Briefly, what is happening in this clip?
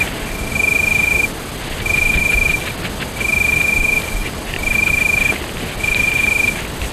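Night insect chirping.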